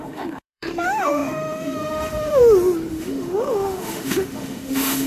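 High-pitched, drawn-out vocal calls: a note held for over a second that then slides down in pitch about two and a half seconds in, followed by shorter rising and falling calls, over a steady low hum.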